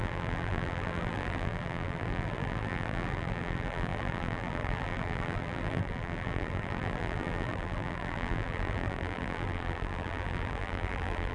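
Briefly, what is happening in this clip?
Motorcycle engine running at road speed with wind and road noise on the rider's camera.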